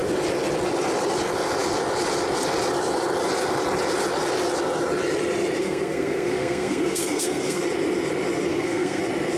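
Backyard metal-melting furnace running, its forced fire making a steady rushing noise. A few light metallic clinks about seven seconds in, as the lid goes on.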